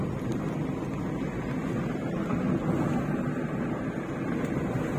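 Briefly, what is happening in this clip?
Steady engine and road noise of a vehicle driving along a road.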